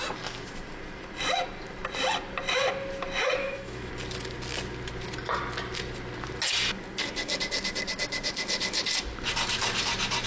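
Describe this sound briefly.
A rotary tool with a sanding drum whines against the wooden hatchet handle.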